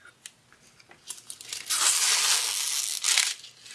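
Clear plastic cover film on a diamond painting canvas crinkling under a hand as it is smoothed flat: a continuous rustle of about two seconds starting just over a second in, with a few sharp crackles near the end.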